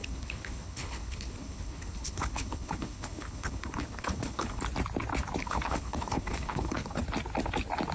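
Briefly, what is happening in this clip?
Kitten sucking milk from a feeding bottle.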